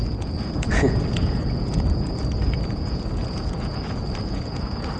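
Crickets making a steady high trill, with a brief voice sound falling in pitch about a second in.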